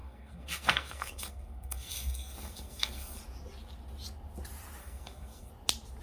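A sheet of paper being folded and pressed flat by hand: faint, intermittent rustles and crinkles, with a sharper crackle near the end.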